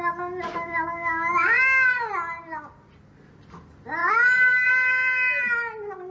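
A domestic cat gives two long, drawn-out meows. The first rises in pitch about one and a half seconds in, then falls away; the second holds a steady pitch and then slides down.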